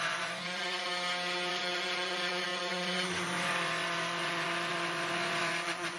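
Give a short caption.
3018 desktop CNC router's spindle and stepper motors running as the bit carves a roughing pass in mahogany.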